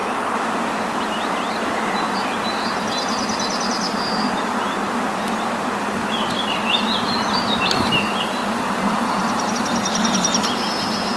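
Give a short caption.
Steady distant rumble of a freight train running away into the distance. Songbirds trill over it several times.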